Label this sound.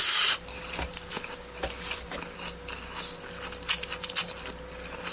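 eating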